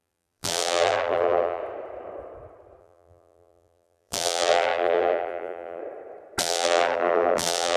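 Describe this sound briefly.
AR-15 rifle firing .223 Winchester Silvertip rounds.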